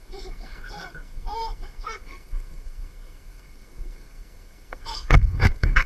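A young child's high voice making a quick run of short rising-and-falling sounds, like babbling giggles. Near the end come several loud thumps and bumps on the body-worn camera's microphone as it swings.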